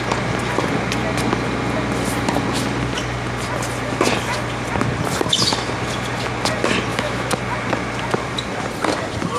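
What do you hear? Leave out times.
Tennis ball being struck by rackets and bouncing on a hard court, a string of sharp pops and knocks through the rallies.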